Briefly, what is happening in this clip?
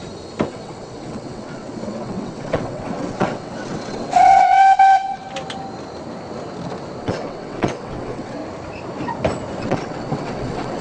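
Narrow-gauge steam train pulling out.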